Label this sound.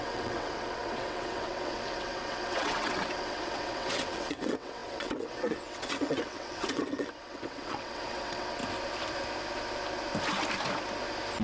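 machinery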